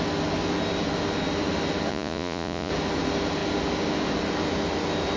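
A 300 W spindle motor running steadily together with NEMA 23 stepper motors stepping through a helical toolpath: an even whir with several steady hum tones.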